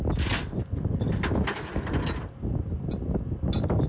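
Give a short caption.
Several bursts of metallic clanking and rattling from a tilted-back flatbed tow truck's bed and rigging, over heavy wind buffeting on the microphone.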